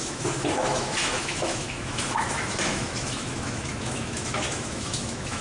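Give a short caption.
Rainwater dripping and splashing in a leaking, derelict building: irregular taps and splashes, two louder ones early on.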